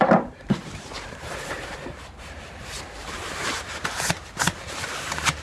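A cloth rubbing and rustling as it wipes a freshly sharpened steel plane blade held in a sharpening guide, with a few light clicks and knocks of handling.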